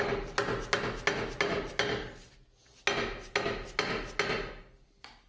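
A mallet striking a cast-iron multi-groove V-belt pulley on a 1950 LeBlond Regal lathe to knock it loose from its shaft, where it is stuck fast. Quick blows about three a second, each ringing briefly, in two runs with a short pause between and a lighter knock near the end.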